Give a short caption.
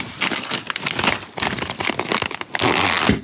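Clear plastic bag crinkling and rustling as hands open it and dig out small red plastic ID rings.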